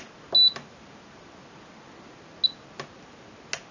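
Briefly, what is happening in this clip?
Spektrum DX6i transmitter beeping as its menus are scrolled through.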